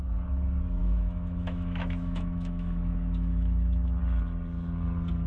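A steady mechanical hum of fixed pitch, with wind rumbling on the microphone and a few light clicks about one and a half to two and a half seconds in.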